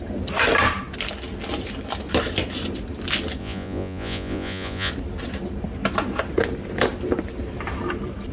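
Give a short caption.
Plastic food-storage containers and their lids being handled: irregular clicks, taps and knocks.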